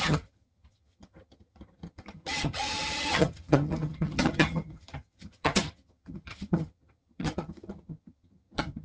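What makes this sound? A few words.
electric screwdriver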